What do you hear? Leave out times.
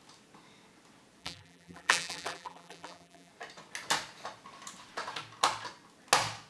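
Irregular clicks and clatter of plastic Lego pieces being handled and fitted together, with a few louder knocks.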